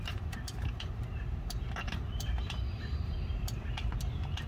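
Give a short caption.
Plastic bottle-top hand pump being worked to push transmission fluid through a tube into a manual gearbox: scattered light plastic clicks and knocks, over a steady low hum in the background.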